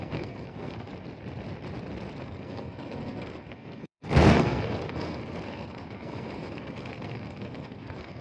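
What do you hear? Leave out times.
Rushing noise of a passenger train passing close by on the adjacent track, heard from a moving train: wheels on rails and air buffeting together.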